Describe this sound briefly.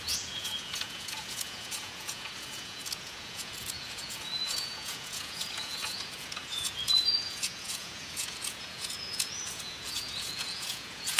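Knife blade shaving a thin bamboo strip as it is drawn past the edge, a string of short, irregular scraping ticks. Birds chirp in the background.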